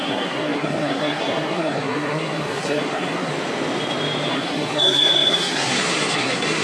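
Steady industrial rumble and hum of a car assembly plant, with a short high-pitched squeal about four and a half seconds in and another near the end.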